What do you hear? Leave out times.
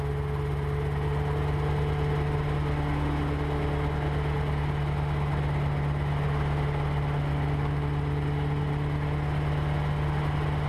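RotorWay Exec 162F helicopter's liquid-cooled flat-four engine and rotor running steadily on the ground before takeoff.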